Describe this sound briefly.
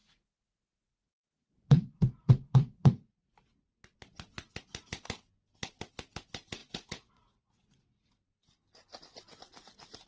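Plastic twist toy clicking sharply as its segments are turned, in quick runs of clicks.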